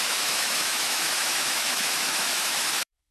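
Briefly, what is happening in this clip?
Small waterfall cascading over rock steps: a steady rush of water.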